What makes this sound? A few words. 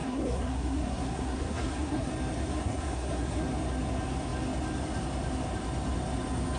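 locomotive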